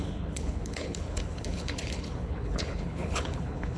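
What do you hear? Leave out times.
Adhesive paper shipping label being peeled off its backing and pressed onto a bubble mailer, making crisp paper crackles and scattered sharp ticks over a steady low hum.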